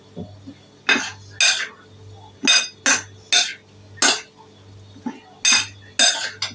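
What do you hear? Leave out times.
Metal spoon clinking against a bowl as mango salad is tossed and mixed.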